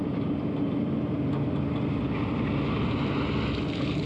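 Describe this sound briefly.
Takeuchi TB2150 excavator's diesel engine running steadily under work.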